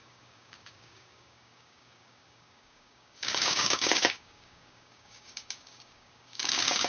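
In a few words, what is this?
rubber band gun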